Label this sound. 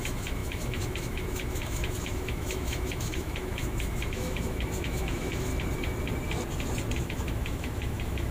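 ticking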